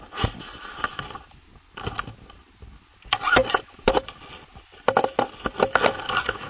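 Handling noise on an action camera: scraping and rustling with a scatter of sharp clicks and knocks, most of them in the second half, as a paraglider's wing and lines are gathered in after landing.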